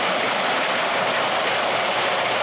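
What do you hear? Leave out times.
Large diesel farm machinery, a combine harvester with a tractor close by, running steadily: a loud, constant mechanical rush with no change in pitch.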